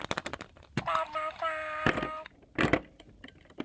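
Hard plastic surprise egg clicking and rattling as it is handled and snapped open: a quick run of clicks, then two sharper knocks. In the middle comes a short burst of high-pitched, voice-like tones.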